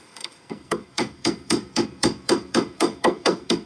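Light hammer taps on a metal tool held against a rusted brake-hose retaining clip on a Toyota MR2's strut bracket, driving the seized clip out. The taps start faintly about three quarters of a second in, then settle into a steady, even rhythm of about four a second.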